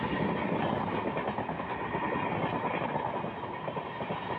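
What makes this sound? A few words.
train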